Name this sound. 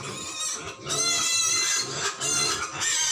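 pig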